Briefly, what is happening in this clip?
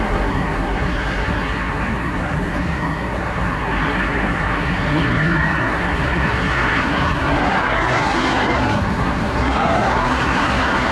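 Steady outdoor rumble of distant vehicle traffic.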